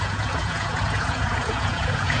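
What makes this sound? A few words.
background noise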